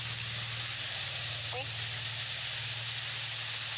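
A steady hiss with a low hum beneath it, unchanging in level.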